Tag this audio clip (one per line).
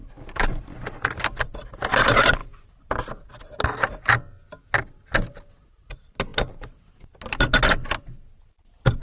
recorder
Foley
technology
eject
player
recording